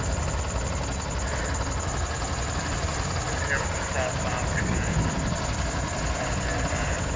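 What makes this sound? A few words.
diesel locomotive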